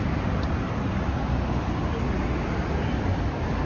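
Steady city street noise of passing traffic: an even low rumble with no distinct events.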